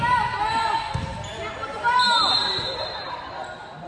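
Basketball sneakers squeaking on a hardwood gym floor and a basketball bouncing a few times, with voices in a large echoing gym.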